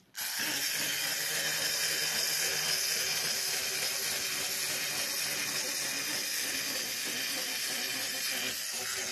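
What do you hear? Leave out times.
Small plastic wind-up walking toy.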